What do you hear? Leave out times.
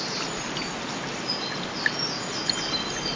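Flowing stream water with dripping, and birds chirping high above it throughout.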